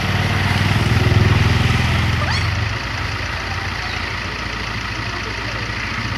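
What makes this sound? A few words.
engine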